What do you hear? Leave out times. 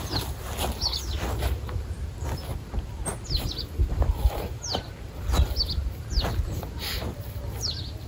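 Birds chirping faintly now and then in short, quick falling notes, with a few low thumps.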